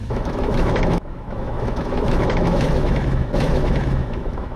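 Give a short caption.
Ford Bronco driving along a gravel road, heard from a camera on its hood: tyres crunching over gravel and wind rushing past, with a low engine hum underneath.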